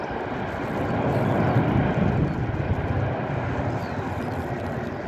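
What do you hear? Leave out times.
Jet engine noise from an Airbus A321neo's Pratt & Whitney PW1100G geared turbofans at takeoff thrust as the airliner climbs away.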